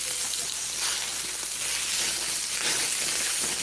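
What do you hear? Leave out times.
Food frying: a steady sizzling hiss with frequent small crackles and pops.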